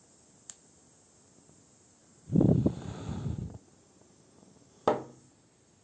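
Butane torch firing at a burning plastic toy figure: a faint click about half a second in, then a loud whoosh of flame lasting just over a second that cuts off, and a second short, sharp burst of flame near the end that dies away quickly.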